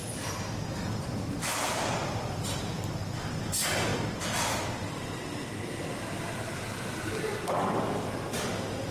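Background murmur of people's voices, broken by three short hissing bursts about one, three and seven seconds in.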